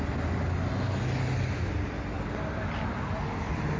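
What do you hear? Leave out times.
Steady road traffic: cars driving past on a multi-lane road, tyre and engine noise rising and falling as each one goes by.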